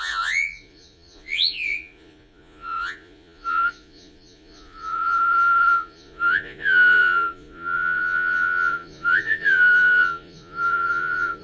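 A few quick, gliding chirps from an Indian ringneck parakeet, then a run of long whistled notes held at one steady pitch, several starting with a quick upward flick, whistled by a person to get the parrot to copy them.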